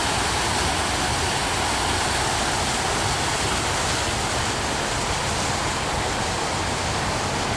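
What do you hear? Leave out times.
Small garden waterfall pouring over a rock ledge into a pond: a steady, even rush of falling water.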